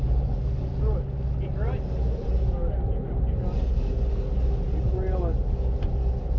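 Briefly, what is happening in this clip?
Sportfishing boat's inboard engines running steadily under way, a constant low drone with water rushing along the hull.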